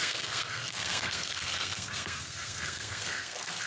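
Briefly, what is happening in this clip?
Hands stirring and scooping sprouted rice grains in a woven plastic sack.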